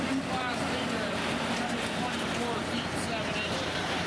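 Diesel engines running steadily, with people's voices talking over them.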